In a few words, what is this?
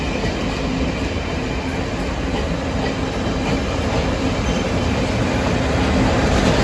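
train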